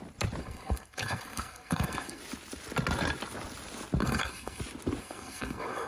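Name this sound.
pickaxe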